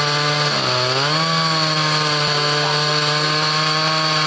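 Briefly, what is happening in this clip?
Two-stroke chainsaw cutting into a log, held at high revs for long stretches with a few short dips in speed.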